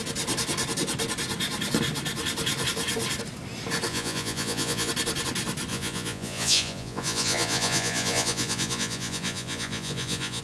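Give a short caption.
Coloured pencil scratching rapidly back and forth on paper as an area is shaded in, with a few short pauses between strokes.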